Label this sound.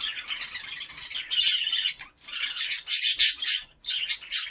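budgerigar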